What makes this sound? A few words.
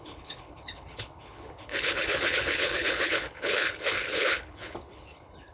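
pigeon wings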